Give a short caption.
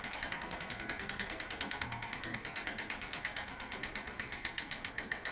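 Giant P-R2 rear hub's freehub pawls clicking as the rear wheel coasts down to a stop.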